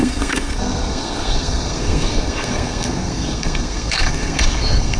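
Steady high-pitched insect chirring with low rustling and a few sharp clicks from handling fishing gear, two of them close together about four seconds in.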